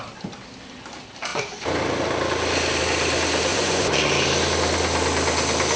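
Electric belt sander running, with a steady motor hum and the hiss of the abrasive belt as a small wooden part is held against it. It starts about one and a half seconds in and cuts off suddenly near the end.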